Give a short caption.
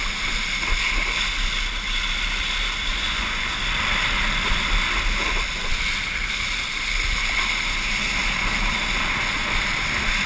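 Steady rush of wind buffeting a helmet-mounted camera, mixed with the hiss of water spraying off a wakeboard skimming across the lake.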